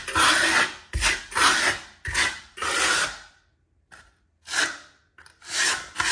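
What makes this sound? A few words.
trowel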